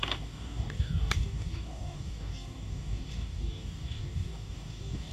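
Yard birds calling softly over a low outdoor rumble, with a few sharp clicks in the first second and a half.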